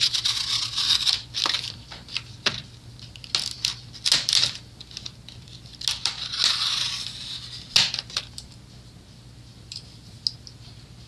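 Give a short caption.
Clear plastic blister package being pried and torn open by hand: crinkling and crackling with sharp plastic snaps.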